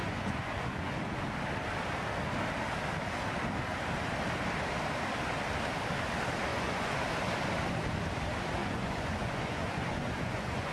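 Tsunami floodwater surging through a town's streets and around houses: a steady, loud rushing of churning water.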